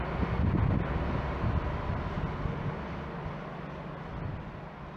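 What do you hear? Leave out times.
A regional train hauled by a DB Class 218 diesel-hydraulic locomotive pulling away: coaches rolling over the rails and a low diesel engine drone, dying away gradually as the train recedes.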